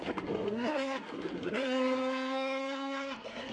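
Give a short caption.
Race car engine running hard at high revs up a hill-climb course. Its pitch climbs under acceleration and drops sharply at each gear change, several times over.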